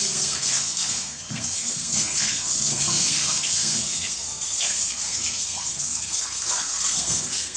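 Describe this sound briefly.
Steady hiss of water spraying from a handheld hose sprayer onto a monkey's wet fur and splashing on bathroom tiles.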